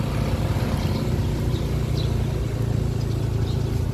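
Motorcycle engine running steadily at low revs, a continuous low drone.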